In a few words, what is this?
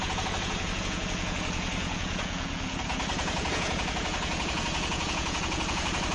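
combine harvester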